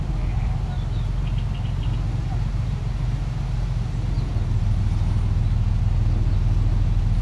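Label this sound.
engine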